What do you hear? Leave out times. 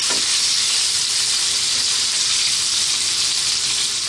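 Salmon steaks sizzling steadily in olive oil and spices in a frying pan over heat just below medium.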